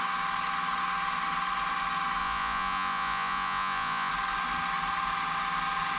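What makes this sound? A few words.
milling machine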